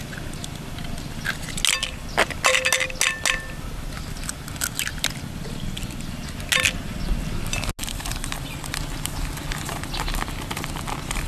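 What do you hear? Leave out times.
Eggs cracked one after another on the rim of a plastic bowl and broken open into flour batter: a series of sharp, irregular shell cracks and taps.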